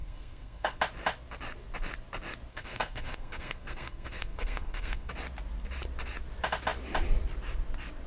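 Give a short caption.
Plastic model-kit parts being snipped off the sprue with hobby sprue cutters: a few sharp clicks.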